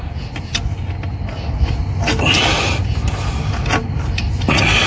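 Channel-lock pliers working at a radiator hose clamp: scattered small metal clicks and scraping, with a longer rustling scrape about two and a half seconds in and a heavier one near the end.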